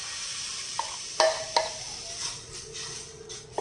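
Besan batter sizzling as it is poured onto a hot iron tawa, the hiss starting suddenly. A steel spoon clinks against the metal several times as it spreads the batter.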